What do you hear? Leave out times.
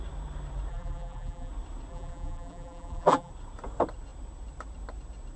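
Car interior as picked up by a dash cam.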